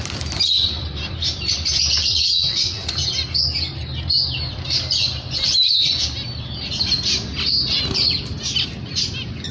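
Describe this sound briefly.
Flock of caged zebra finches calling: many short, high-pitched chirps and beeps from several birds at once, overlapping in a continuous chatter.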